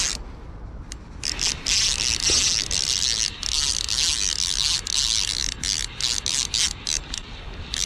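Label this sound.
fishing reel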